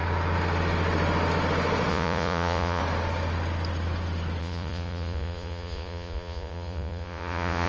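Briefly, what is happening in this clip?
Case IH Magnum tractor's six-cylinder diesel running steadily under load while it pulls a rotary hoe through dry soil, with a rushing noise that swells and fades in three stretches.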